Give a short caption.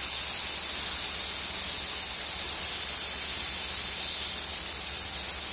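Refrigerant hissing steadily from a recharge can through its charging hose into the low-side service port of a 2007 Honda Odyssey's A/C system.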